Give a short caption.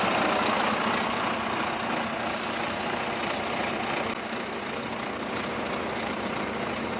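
Diesel double-decker bus engines running close by as buses pass and pull up at a stop.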